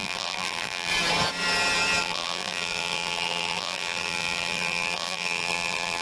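Angle grinder with a cutting disc slicing through rusty sheet steel on a VW bus panel: a steady, loud whine with a few brief dips as the cut is eased.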